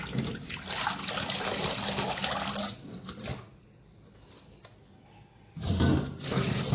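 Kitchen tap running into a sink for about three seconds, then stopping. Two heavy thumps follow near the end.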